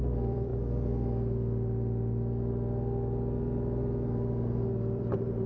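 Mini excavator running steadily, its engine and hydraulics working as the arm lifts and swings a load. There is a short click about four and a half seconds in.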